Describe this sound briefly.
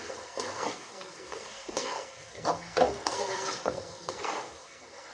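Steel spoon stirring spiced potato cubes in hot oil in a metal kadai, with the oil sizzling.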